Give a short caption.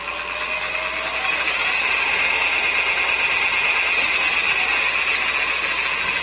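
Electric bike's rear hub motor spinning the lifted rear wheel under throttle.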